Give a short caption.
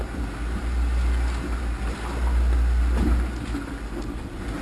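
Off-road vehicle's engine running at low speed while crawling over a rocky trail, with a low rumble and a few knocks and rattles as it bumps over rocks.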